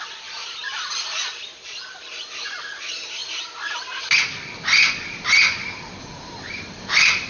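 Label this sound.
parrot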